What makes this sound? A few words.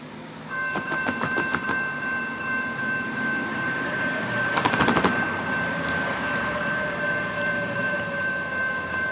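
locomotive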